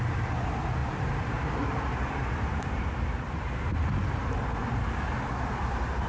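Steady outdoor background noise: a low rumble with a hiss over it, with a single tap about three and a half seconds in.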